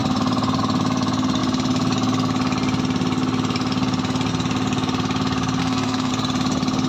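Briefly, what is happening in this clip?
Outrigger fishing boat's engine running steadily at an even pitch while the boat is under way.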